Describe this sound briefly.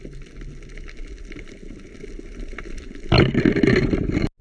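Muffled underwater noise picked up by a camera in a waterproof housing on a spearfishing dive.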